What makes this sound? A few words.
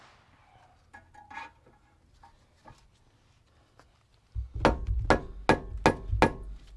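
hammer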